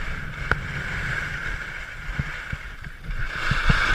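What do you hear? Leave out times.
Skis sliding and scraping over packed snow, with wind rumbling on the microphone.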